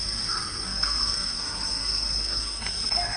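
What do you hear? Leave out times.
Outdoor insect chorus: crickets or cicadas buzzing steadily at a high pitch.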